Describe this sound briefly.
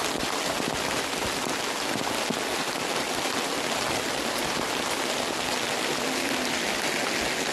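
Heavy rain falling steadily, with drops hitting the umbrella held just above the microphone as scattered sharp taps over an even hiss.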